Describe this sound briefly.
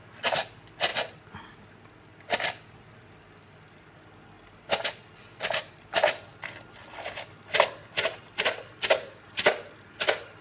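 Bamboo fortune sticks rattling in their cylinder as it is shaken to make one stick fall out.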